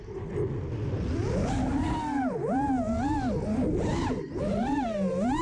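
FPV quadcopter's brushless motors and propellers whining, heard from the onboard camera, the pitch swooping up and down several times as the throttle is worked, over a rush of wind.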